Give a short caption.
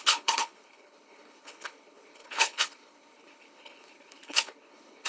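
Irregular metallic clinks and knocks of steel parts and hand tools being handled and set down, in short clusters of sharp taps with pauses between.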